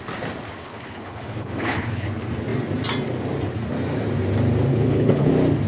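Beef steak sizzling on a ribbed grill pan over a tabletop gas stove, a steady crackle that grows louder about a second in as the meat is turned, with a few sharp clicks of metal tongs against the pan.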